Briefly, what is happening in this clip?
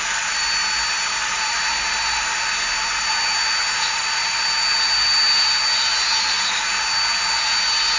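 Dremel rotary tool running at a steady high-pitched whine, with a small grinding stone grinding a fountain-pen nib held against it to shape the tip.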